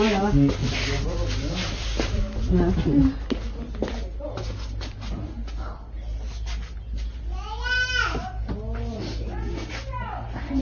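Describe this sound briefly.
Low voices of several people talking in a small room.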